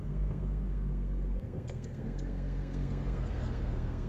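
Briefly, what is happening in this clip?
Car engine running at low speed, heard from inside the cabin.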